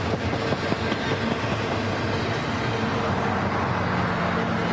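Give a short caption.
Double-stack intermodal train's loaded well cars rolling steadily past: a continuous rumble of steel wheels on rail with clickety-clack over the joints, and a faint steady tone underneath.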